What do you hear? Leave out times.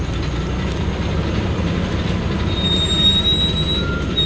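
Heavily loaded Thaco Foland truck creeping down a steep dirt track.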